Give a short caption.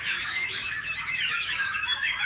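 Several white-rumped shamas (murai batu) singing at once from hanging contest cages: a dense, unbroken mix of whistles, trills and chirps. Short bursts of crowd voices break in a few times.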